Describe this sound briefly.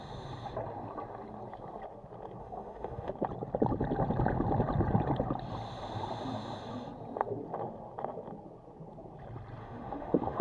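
Scuba diver breathing through a regulator underwater.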